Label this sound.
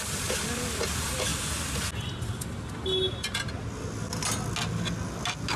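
frying food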